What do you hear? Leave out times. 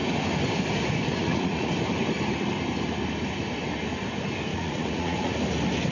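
The Maitree Express passenger train passing at speed.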